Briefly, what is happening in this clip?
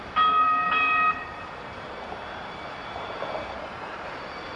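Newark Light Rail Kinki Sharyo light rail vehicle approaching and slowing into the stop.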